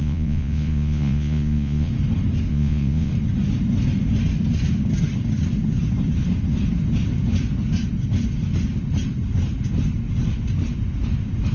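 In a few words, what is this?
freight train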